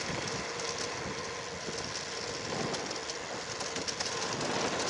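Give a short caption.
Bicycle freewheeling fast down a steep tarmac lane without braking: a steady rush of wind over the microphone with tyre noise on the road.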